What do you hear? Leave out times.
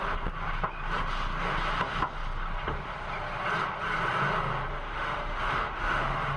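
Demolition derby car's engine running hard and revving, heard from inside the stripped cab, with scattered knocks and metal scrapes.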